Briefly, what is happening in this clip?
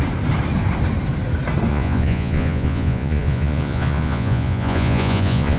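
Freight train cars rolling past, with a steady low rumble of wheels on rail.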